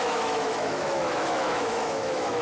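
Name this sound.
race truck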